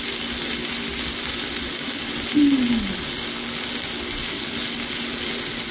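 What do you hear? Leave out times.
King mackerel steak pan-frying in butter and garlic in a nonstick skillet: a steady sizzle of the hot butter around the fish.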